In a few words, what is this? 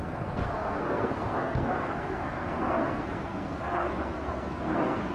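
jet airliner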